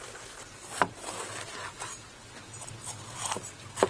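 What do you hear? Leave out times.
A large cleaver chopping vegetables on a wooden board.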